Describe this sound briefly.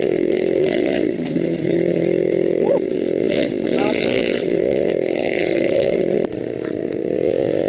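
Trail motorcycle engine running under riding load, its pitch rising and falling as the throttle is opened and closed, with rattling from the bike over the rough track.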